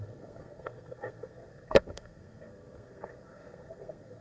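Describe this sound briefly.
Muffled water sloshing and bumping heard through an action camera's waterproof housing while snorkeling.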